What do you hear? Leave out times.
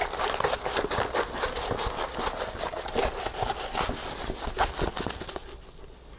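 Rustling and crinkling of a rolled diamond-painting canvas and its white wrapping being unrolled and handled, with many small crackles and clicks.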